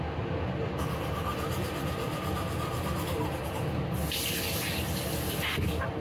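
Water running from a tap into a washbasin while hands work under it, with a sharp clack near the end.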